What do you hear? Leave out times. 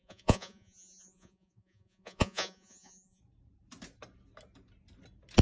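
Capacitor-discharge welder firing its gun onto a steel bar.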